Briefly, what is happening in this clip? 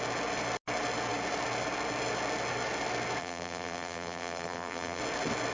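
Steady electrical hiss and hum from a pipe inspection camera's recording system, with a few short knocks.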